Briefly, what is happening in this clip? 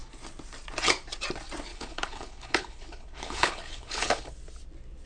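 Plastic packaging and a cardboard box crinkling and rustling as they are handled and opened, with uneven rustles and a few sharper crackles.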